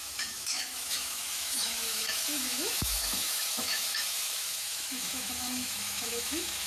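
Chopped onion and tomato sizzling in hot oil in a kadai, with a steel spoon stirring and scraping the pan in scattered metal clicks. One louder knock of the spoon against the pan about two and a half seconds in.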